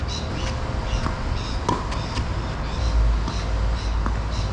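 Tennis ball struck by rackets and bouncing during a rally on a hard court: one sharp, loud pop about two seconds in, with fainter pops later.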